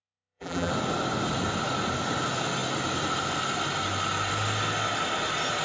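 Steam locomotive moving slowly, a steady hiss and rumble with no clear exhaust beat, starting abruptly about half a second in.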